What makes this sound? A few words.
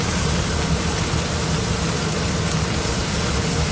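frying food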